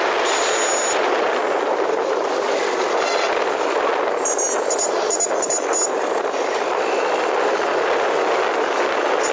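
Steady traffic and road noise heard from a moving two-wheeler in town traffic, an even rushing sound with no clear engine note. A few brief high chirps come about four and a half seconds in.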